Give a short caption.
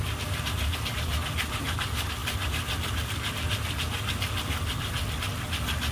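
Hose water spraying onto a gutted black sea bream as gloved hands rub it clean.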